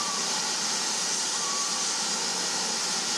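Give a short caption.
GWR Prairie 2-6-2T steam tank locomotive No. 5521 blowing off steam with a steady loud hiss.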